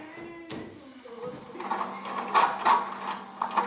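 A thump about a second in as a performer falls onto a wooden stage floor, followed by a person's voice in several loud, wavering bursts over a held low note.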